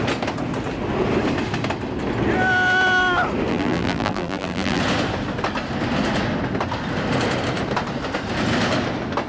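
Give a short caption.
Double-stack intermodal freight train passing close by: a steady rumble and clatter of steel wheels over the rails.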